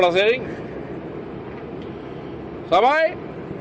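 Steady engine and road noise inside a moving Scania truck's cab, broken by short voice outbursts with sliding pitch near the start, about three seconds in and at the very end.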